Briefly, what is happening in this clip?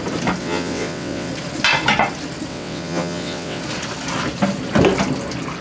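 Cold tap water running steadily onto just-drained spaghetti in a plastic colander in a steel kitchen sink. Several knocks and clatters come from the pot and colander being handled against the sink.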